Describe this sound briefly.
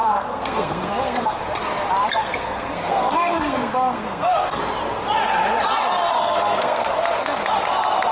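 Badminton doubles rally on an indoor court: sharp racket strikes on the shuttlecock and short squeaks of players' shoes on the court floor, over the voices of spectators in the hall.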